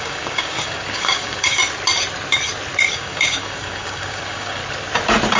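Potatoes and carrots frying in a pan with a steady soft sizzle, as minced garlic is added. A wooden spatula taps and scrapes against the pan about a dozen times in the first few seconds, with a louder burst of scraping near the end.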